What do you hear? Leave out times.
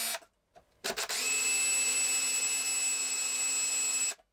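Cordless drill starting holes in a metal disc, running in four bursts of steady whine with short pauses between them.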